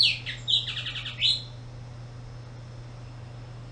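Bullock's oriole singing one short phrase in the first second and a half: a few slurred whistles followed by a quick run of clipped notes.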